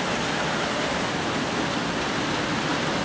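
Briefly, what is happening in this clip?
Heavy thunderstorm downpour, a steady hiss of rain.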